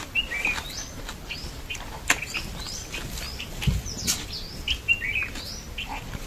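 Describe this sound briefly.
Small birds chirping again and again, faint, with soft noises of eating by hand: rice being mixed with the fingers and chewed.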